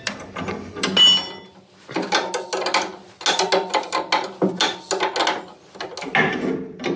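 Steel spanners clinking and knocking against the top bolt of a Unimog 411's front coil-spring mount as it is worked loose with a combination spanner extended by a second ring spanner. A string of sharp metal clicks and knocks, with a short ringing clink a little over half a second in.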